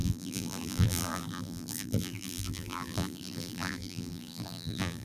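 Two border collie puppies play fighting, scuffling on wooden deck boards with claws scraping and paws knocking, and a few short high squeaks.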